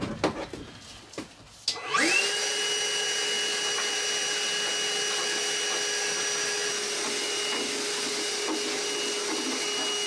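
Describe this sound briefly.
A few knocks and clatters.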